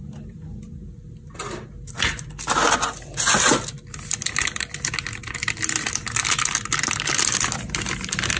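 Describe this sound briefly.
Clear plastic figure packaging being handled: a blister tray and a thin plastic bag crinkling and rustling as the bag is peeled off a black display base, with scattered sharp clicks and taps of plastic on plastic.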